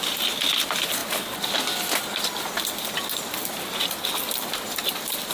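Irregular small clicks and scrapes of wire being threaded and twisted around dry split bamboo slats, binding them into a panel.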